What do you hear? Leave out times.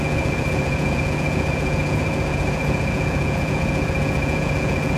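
English Electric Class 20 diesel locomotive's eight-cylinder turbocharged engine idling steadily, with a deep drone under the whistle of its turbocharger.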